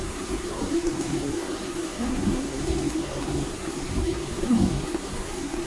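Computer mouse clicking: a few faint, short clicks, some in quick pairs, and soft low taps at irregular intervals. A steady low electrical hum runs underneath.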